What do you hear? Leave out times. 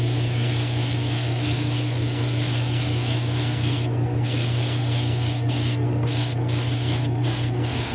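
Airbrush spraying candy orange paint.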